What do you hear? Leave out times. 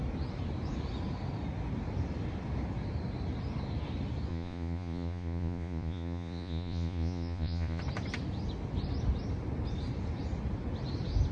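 Small birds chirping, many short high calls, over a steady low rushing outdoor noise.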